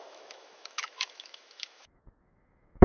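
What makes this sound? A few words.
revolver gunshot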